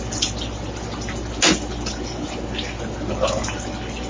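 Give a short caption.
Close-up wet chewing and lip-smacking of a person eating sauced oven-baked chicken, many small wet clicks.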